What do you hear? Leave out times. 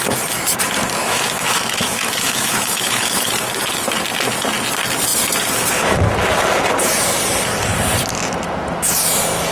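Aerosol spray-paint can hissing in repeated long bursts as a graffiti piece is painted, with scattered clicks and rustling between the bursts.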